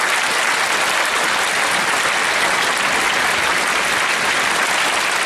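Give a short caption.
Steady applause from a concert audience.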